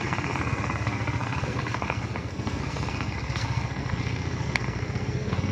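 A small engine running steadily, with a fast, even pulse over a low hum.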